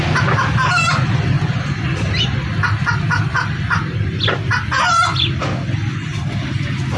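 Chickens clucking in short, clipped calls: a few near the start, a quick run of clucks about two and a half seconds in, and a louder call about four and a half seconds in. A steady low hum runs underneath.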